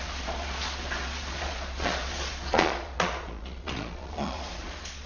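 Industrial ozone generator's fan running with a steady low hum and air hiss, its ozone cells switched off, under irregular knocks and rubbing from handling, loudest about two and a half seconds in.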